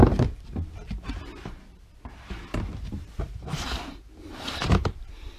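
Plastic storage drawers being pulled open and pushed shut, the plastic scraping as it slides, with a sharp knock just after the start and another near the end.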